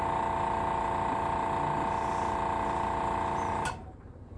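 Airbrush compressor motor running with a steady hum, then cutting out abruptly about four seconds in, part of its on-off cycling every few seconds.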